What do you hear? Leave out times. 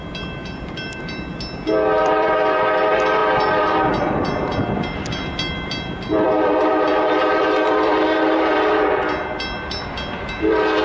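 Freight locomotive air horn sounding the grade-crossing signal, long, long, short, long, over the ringing bell of the crossing signals.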